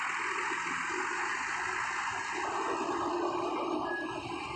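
Hino coach driving slowly up a steel ferry ramp, its engine and running noise a steady rush with no breaks.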